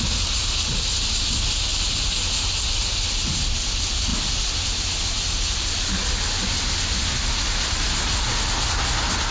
Yuemei Zlementary School, Guanshan Township - Cicadas sound
Cicadas sound, Birdsong, Traffic Sound
Guanshan Township, 月眉